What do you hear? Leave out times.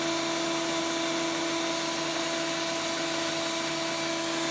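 DeWalt drill running steadily in reverse with a constant whine, spinning a zip tie in an Arctic Cat snowmobile speedometer's cable socket to wind the odometer back.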